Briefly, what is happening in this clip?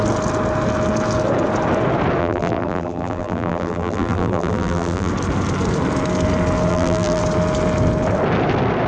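Fiik Big Daddy electric skateboard cruising along a rough sealed track: a continuous rumble of the wheels on the surface and wind on the microphone.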